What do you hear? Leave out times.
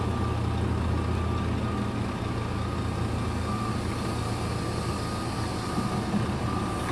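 Reversing alarm on heavy construction machinery giving a steady run of evenly spaced beeps, over the low hum of diesel engines running.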